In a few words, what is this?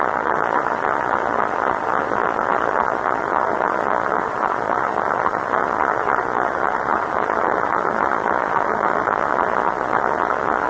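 audience clapping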